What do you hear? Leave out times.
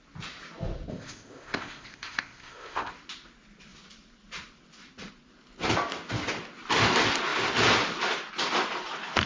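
Decal backing paper crinkling and rustling close up as a Mylar decal is pressed onto painted sheet metal and its backing peeled off, with scattered sharp clicks and taps.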